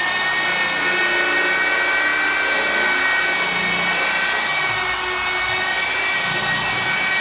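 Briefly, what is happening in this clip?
Handheld electric rotary polisher running steadily with a foam pad pressed on a car's painted bonnet, working in polishing compound.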